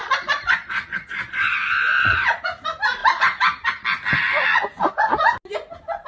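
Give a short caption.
A yellow Labrador retriever gives two loud barks.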